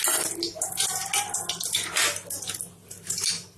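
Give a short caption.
Oil and ghee heating in the base of a pressure cooker, sizzling with irregular small crackles and spits as the ghee melts into the hot oil.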